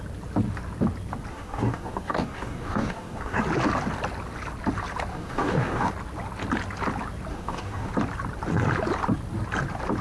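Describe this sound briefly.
Water splashing and lapping around a small wooden fishing boat, with scattered knocks and clicks at irregular intervals over a steady low rumble.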